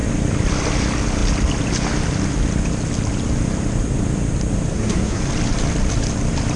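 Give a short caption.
Wind buffeting the microphone in an uneven low rumble, over the faint wash of small waves lapping at a rocky shore.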